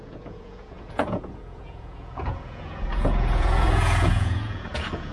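A motor vehicle rumbling past, swelling and then fading about three to four seconds in, with a few sharp clicks or knocks before it.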